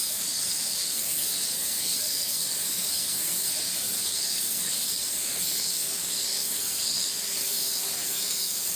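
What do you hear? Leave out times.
A steady, dense chorus of cicadas, a high sizzling hiss with a fine pulsing texture, with a faint steady low hum underneath.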